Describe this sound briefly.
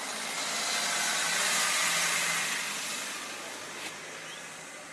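A passing vehicle.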